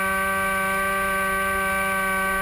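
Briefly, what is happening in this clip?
Electric motor and propeller of a Dynam Hawk Sky RC plane whining steadily at constant throttle in flight, picked up by its onboard camera, with wind rush on the microphone underneath.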